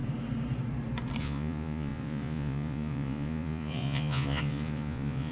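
A metal spoon clinking and scraping against a ceramic bowl a few times as a thick topping is scooped out, over a steady low hum.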